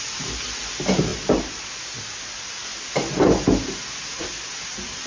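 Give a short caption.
Chickpeas going into a hot frying pan of tomatoes and onions on a gas hob.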